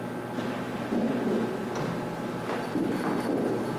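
A few light footsteps across a hollow stage floor, over the low background noise of a large hall.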